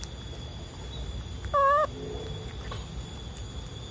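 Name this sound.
monkey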